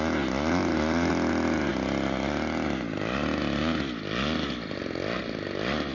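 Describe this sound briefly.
Single-cylinder two-stroke DLE 20cc gas engine of an RC model plane running on the ground, its pitch swinging up and down again and again.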